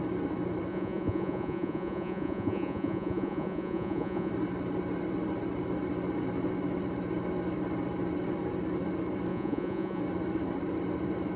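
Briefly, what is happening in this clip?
A steady machine hum with an even rushing noise underneath, unchanging in pitch and level throughout.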